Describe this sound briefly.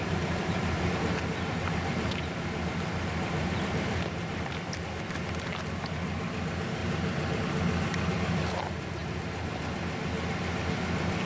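1991 GMC Sonoma's 4.3-litre V6 running at idle, heard at the exhaust.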